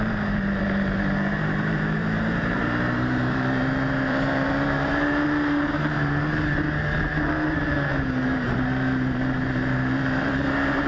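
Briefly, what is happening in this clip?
Ducati Hypermotard's 821 cc Testastretta L-twin engine running hard at track speed, heard from a camera mounted on the bike. Its pitch rises and falls with the throttle.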